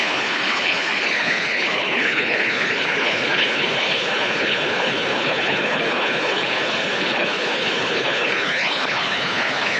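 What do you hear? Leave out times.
A loud electric motor running with a rushing hiss, its pitch dipping and recovering several times.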